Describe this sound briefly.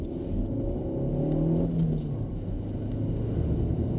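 Volkswagen Golf's engine heard from inside the cabin, its note rising and falling as the car accelerates and lifts on a wet track.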